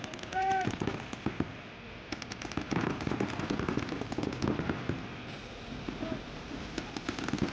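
Paintball markers firing in rapid strings of sharp pops, easing off briefly about one and a half seconds in and again about five and a half seconds in, then picking up near the end.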